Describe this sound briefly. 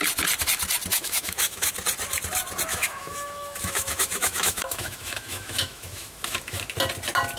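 Hands rubbing and squeezing salted tongue fish in a metal bowl: wet, slippery squelching with many small knocks against the bowl, while the fish are washed with salt to clean them.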